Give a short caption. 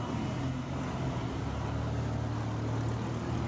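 Fire engine's diesel idling steadily in the station bay.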